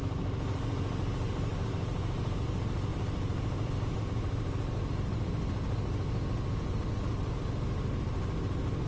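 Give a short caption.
Helicopter engine and rotor running steadily in flight: a constant loud drone with a dense low beat and a few steady whining tones, unchanging throughout.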